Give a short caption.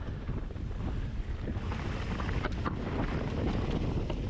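Wind buffeting the microphone as a mountain bike descends a rocky singletrack, with the tyres rolling over stones and irregular clatter and knocks from the bike over the rough ground.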